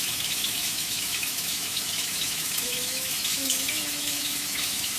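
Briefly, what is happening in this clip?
A whole fish frying in oil in a frying pan.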